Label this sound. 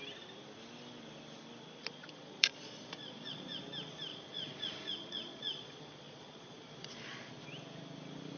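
bird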